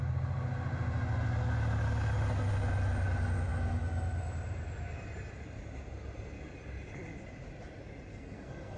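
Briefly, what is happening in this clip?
EMD GT22CW diesel locomotive's 12-cylinder two-stroke engine approaching and passing close by.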